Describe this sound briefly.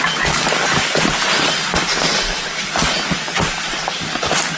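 Footsteps of a person walking along a leaf-strewn dirt forest trail.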